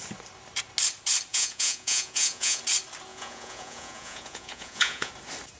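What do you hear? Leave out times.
Aerosol can of brake cleaner sprayed in rapid short bursts into a freshly honed brake wheel cylinder bore: a run of about six quick hisses.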